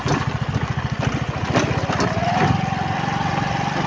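Motorcycle engine running with a steady, even low throb as the bike is ridden.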